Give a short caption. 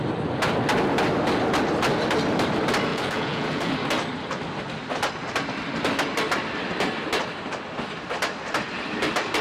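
CFR class 60 diesel-electric locomotive, with its Sulzer 12-cylinder engine, pulling a passenger train away under power: the engine is loud as it passes close.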